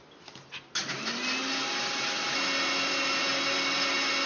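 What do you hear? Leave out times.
A few small metal clinks as a ladle works in a steel mixie jar.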